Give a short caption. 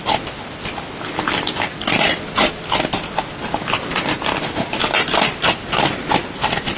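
Jack Russell terrier chewing dry kibble: faint, irregular crunches and clicks, coming in clusters.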